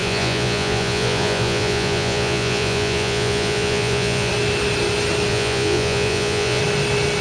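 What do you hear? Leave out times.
Stationary Keikyu 1000-series electric train humming steadily at the platform, with one clear steady tone over a low hum from its onboard electrical equipment.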